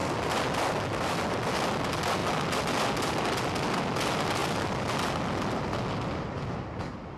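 Explosives implosion of a reinforced concrete stadium: many charges firing in quick succession, sharp blasts running together into one long loud rattle as the structure comes down. It dies away over the last second.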